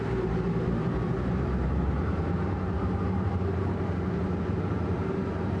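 Ship's engines running under way: a steady low drone with a constant hum, the lowest rumble thinning a little about two seconds in.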